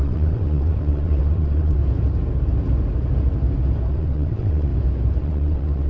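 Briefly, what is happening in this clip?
BMW 760 running at autobahn speed: a steady, loud low rumble of engine and road noise.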